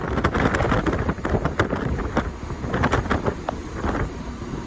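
Wind buffeting the microphone aboard a motorboat running at speed, over a steady low rumble of engine and water along the hull, with many short gusty crackles.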